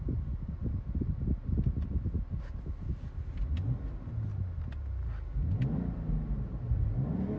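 A BMW X3 M Competition's 3.0-litre twin-turbo straight-six running under load: an uneven low rumble at first, then from about halfway the engine pitch rises and drops back several times as the car accelerates through the gears.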